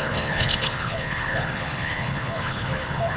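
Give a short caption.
Sedge warbler singing: long runs of fast chattering trills and rapidly repeated high notes, broken by brief pauses.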